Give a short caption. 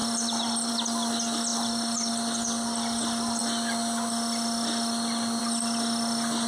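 Small birds chirping, many short quick calls, over a steady low hum.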